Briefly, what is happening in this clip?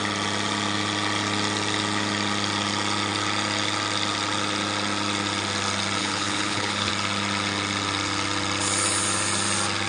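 Cockshutt tractor's engine running steadily under load as it drags a weight-transfer sled in a tractor pull, holding an even pitch.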